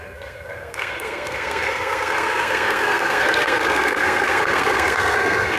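Applause from a large audience, starting about a second in and swelling steadily louder.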